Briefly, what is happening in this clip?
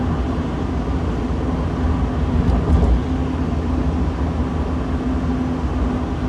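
Mazda Miata's four-cylinder engine running at cruising speed with the top down, under heavy wind and road rumble.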